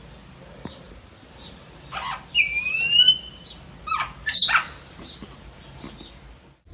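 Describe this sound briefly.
Variable oriole (encontro) singing.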